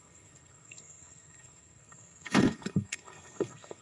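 Knocks and rattles of gear handled aboard a small boat: one sharp knock about two and a half seconds in, then a few lighter knocks.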